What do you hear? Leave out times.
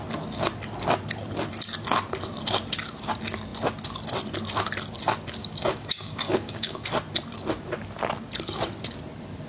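A person biting and chewing whole peeled garlic cloves: many quick, irregular crisp crunches mixed with wetter chewing sounds.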